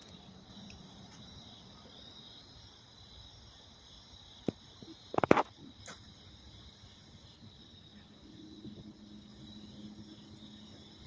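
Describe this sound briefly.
Steady night chorus of crickets, with a few short sharp knocks and clicks of handling.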